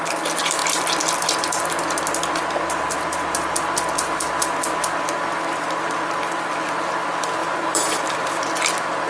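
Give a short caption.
A spoon scraping and tapping inside a wire-mesh sieve as soaked pinole is pressed through it into a pot of milk, with quick runs of sharp ticks.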